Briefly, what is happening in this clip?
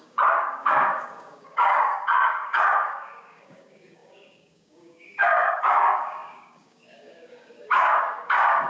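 Small puppies barking in play.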